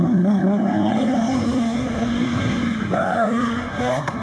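Pickup truck engine running hard under throttle with a steady drone that rises slightly. About three seconds in, a high yell rises and falls over it, then trails off.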